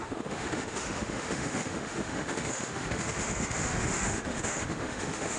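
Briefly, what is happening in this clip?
Wind buffeting the microphone over the rush of rough surf breaking on the shore.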